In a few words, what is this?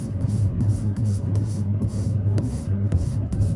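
pencil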